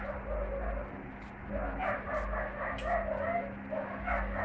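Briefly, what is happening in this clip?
Fork clicking and scraping on a plate during eating, over a steady electrical hum.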